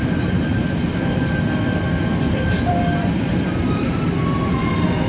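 Steady low rumble of engines and airflow heard inside the cabin of an Airbus A380 airliner in flight, from a window seat over the wing; its engines are Rolls-Royce Trent 900 turbofans.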